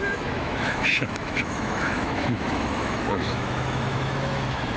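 Dodge Challenger driving past close by: engine and tyre noise that swells at the start and holds steady, with a brief low engine hum in the second half.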